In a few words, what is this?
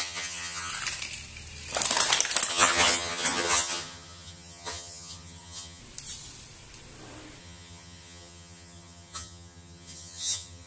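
plastic packaging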